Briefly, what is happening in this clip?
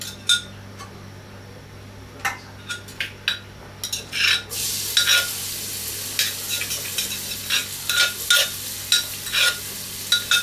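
A utensil taps and scrapes pounded chilli-garlic paste out of a mortar into a hot oiled pan.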